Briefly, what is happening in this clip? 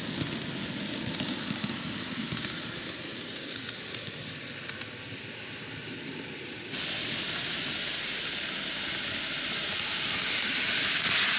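Micro Ace N-gauge Keio 9000 series model train running on track.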